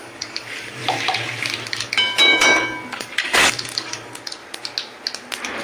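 A metal spoon clinking and scraping in a steel kadai, one strike ringing out clearly about two seconds in, over the small crackle of mustard seeds popping in hot oil during tempering.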